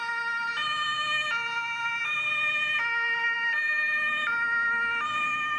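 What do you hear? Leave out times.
German two-tone siren (Martinshorn) of a MAN roll-off fire truck, alternating steadily between its two tones as the truck drives past, with the truck's engine and tyres beneath.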